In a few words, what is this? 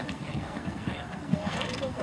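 horse hooves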